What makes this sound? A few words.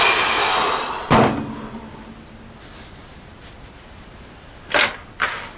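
furniture handling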